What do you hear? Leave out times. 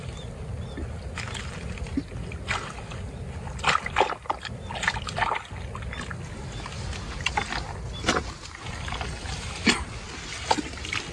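Hands digging in wet mud and shallow muddy water: scattered squelches, wet slaps and clicks at irregular intervals.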